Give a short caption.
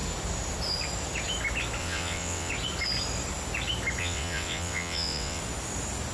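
Bulbul (merbah lekir) calling: scattered bursts of short, sharp chips.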